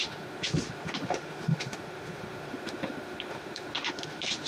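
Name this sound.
kitten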